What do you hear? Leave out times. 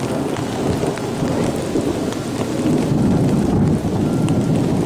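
Thunderstorm.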